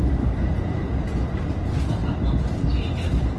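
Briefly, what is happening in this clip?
A train running on rails, heard from inside: a steady rumble with occasional clicks.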